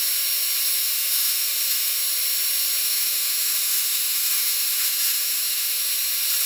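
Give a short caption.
Contra-angle dental handpiece fitted with an inverted-cone bur, cutting a plastic practice molar: a steady whine over a hiss.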